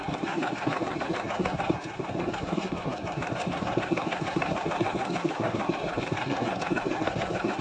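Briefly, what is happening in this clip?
Small boat engine running steadily at a constant speed, with a rapid, even beat of firing pulses.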